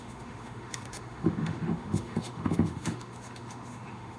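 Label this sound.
paper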